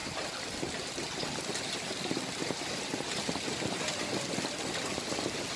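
Heavy hail mixed with rain pelting down, hailstones around 2 cm across: a dense, steady clatter of countless small impacts.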